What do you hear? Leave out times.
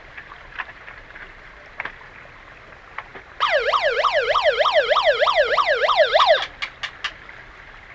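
Underwater hockey referees' underwater siren, heard through the water, sounding the signal that stops play: two loud, fast-warbling blasts.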